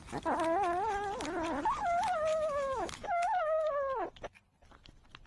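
Domestic cat making long, wavering whining calls while gnawing a chew treat, three drawn-out cries of about a second each. Near the end the calls stop and quieter crunching and clicking of chewing follow.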